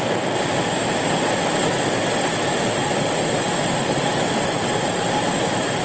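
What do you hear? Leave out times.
Floatplane engine and propeller running steadily in level flight, heard inside the cabin along with rushing air.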